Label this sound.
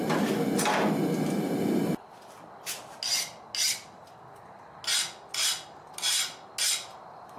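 file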